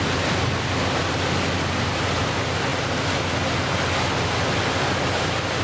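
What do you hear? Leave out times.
Steady rush of water churned along a moving boat's hull and wake, mixed with wind, over a low, even engine hum.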